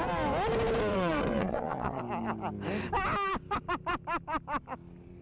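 Several motorcycles riding past one after another, their engines rising and falling in pitch as they go by. About two and a half seconds in, a short burst of laughter.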